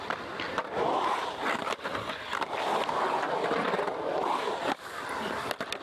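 Skateboard wheels rolling around a concrete bowl, the roar swelling and fading as the skater carves up and down the walls. Several sharp clacks cut through it.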